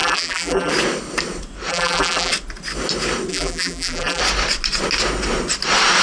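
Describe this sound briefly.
Hands screwing the parts of a Monorim suspension fork back together: irregular small clicks, rubs and scrapes of the metal parts being handled and turned.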